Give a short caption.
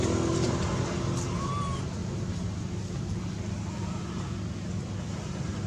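A motor vehicle engine running steadily with a low rumble.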